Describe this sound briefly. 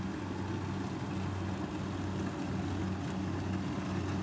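Kubota DC60 combine harvester's V2403 four-cylinder diesel engine running steadily under load while it cuts and threshes rice. The result is a continuous low drone with a noisy mechanical layer over it.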